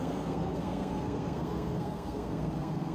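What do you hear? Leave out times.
Odakyu 1000-series electric train hauling the Kuya 31 track-inspection car pulling out of an underground station: the traction motors' whine rises steadily in pitch as it accelerates.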